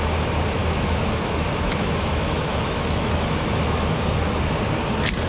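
Steady low hum with a rushing hiss, and a few sharp metallic clicks, about one and a half and four and a half seconds in, as long-nose pliers work a lure's hooks out of a white bass's mouth.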